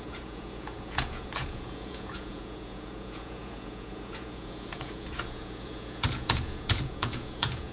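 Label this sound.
computer keyboard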